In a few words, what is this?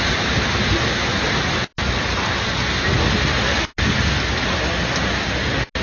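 storm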